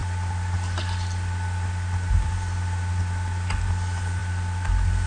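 Steady low hum with two faint, thin, steady high tones above it and a few faint ticks: background room tone of the recording.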